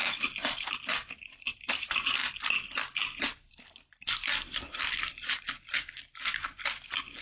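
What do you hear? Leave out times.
Close-miked chewing of a mouthful of mala tang with bean sprouts: crisp crunching and wet mouth clicks in dense runs.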